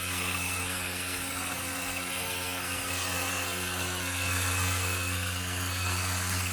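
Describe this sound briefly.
An electric motor of a cleaning tool running steadily with a hum and whine.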